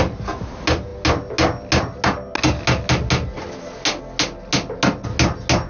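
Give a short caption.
Claw hammer striking a solid pine drawer side, knocking the dovetailed drawer together: a long run of sharp wooden knocks in quick groups of several blows with short pauses between.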